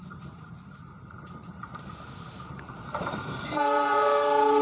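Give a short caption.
Argo Wilis express's diesel locomotive approaching and sounding its horn.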